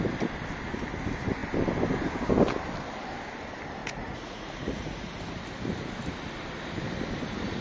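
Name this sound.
wind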